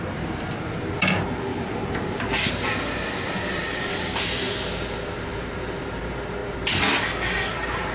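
LIRR M7 railcar toilet flushing: a sudden loud whoosh about a second in, then several shorter hissing bursts, over the steady running noise of the train.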